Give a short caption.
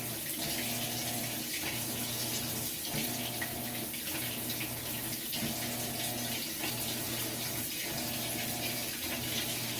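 Vertical modular top-load washer test-running its newly replaced gearcase on fast agitate.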